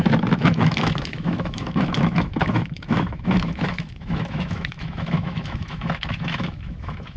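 Sea urchins and samong shells tipped out of a plastic container, clattering and rattling onto reef rock in a dense run of knocks that thins out near the end.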